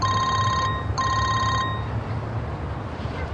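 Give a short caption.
Telephone ringing in the classic double-ring pattern.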